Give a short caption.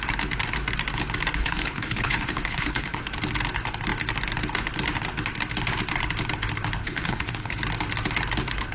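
Very fast, continuous typing on a Wooting Two "Lekker" Edition keyboard with linear Hall-effect (magnetic) analog switches.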